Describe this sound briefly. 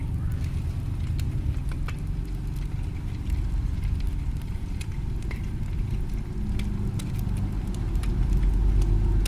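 Egg and chopped onion sizzling as they fry in a metal pan, over a steady low rumble. A metal spoon scrapes the pan.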